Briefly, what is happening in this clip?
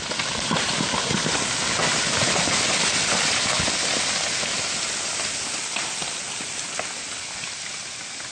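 Rockfall down a steep shale cliff: a rushing hiss of falling stones and gravel, dotted with the sharp knocks of rocks striking.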